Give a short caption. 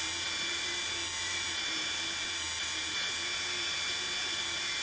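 Laguna Swift CNC router cutting half-inch Baltic birch plywood with a quarter-inch compression bit: a steady high spindle whine over the rush of the running vacuum hold-down and dust collector, the level swelling and dipping as the bit works through the sheet.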